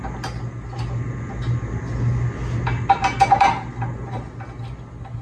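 Light metallic clicks and taps of a hand tool working a steel mounting bolt on a brush guard as it is tightened, with a short run of louder clicks about three seconds in.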